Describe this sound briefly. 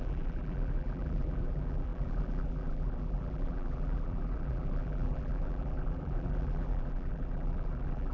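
Steady road and engine noise of a car being driven, heard from inside the cabin.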